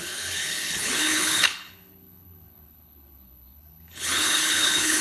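Cordless electric drill with a 3/16-inch bit drilling two holes through a kayak hull for a padeye. The first run's whine rises as the drill speeds up, then stops suddenly after under two seconds. After a pause, a second steady run starts about four seconds in.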